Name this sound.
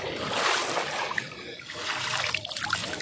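water splashing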